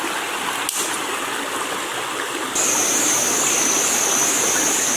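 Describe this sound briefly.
Shallow rocky stream running, a steady rush of water with occasional small splashes and clicks.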